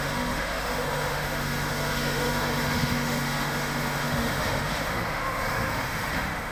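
Road-rail excavator's diesel engine and hydraulics running steadily as it swings its grab bucket, a constant drone with a steady hum, after a brief clank at the start.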